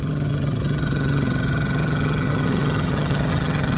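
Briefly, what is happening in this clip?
Single-cylinder diesel engines of Kubota ZT155-type two-wheel walking tractors running under load as the tractors haul trailers of rice sacks through deep mud.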